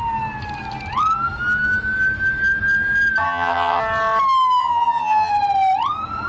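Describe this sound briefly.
Emergency vehicle sirens.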